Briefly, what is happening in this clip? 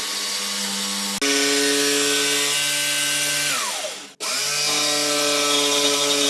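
DeWalt plunge track saw running along its guide rail, cutting wood, with its vacuum hose attached.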